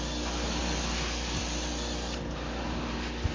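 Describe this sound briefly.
Carpet steam-cleaning extraction wand working over carpet: a steady rushing of suction and spray that swells and dips with each push-pull stroke.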